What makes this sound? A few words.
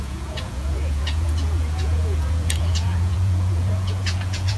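low hum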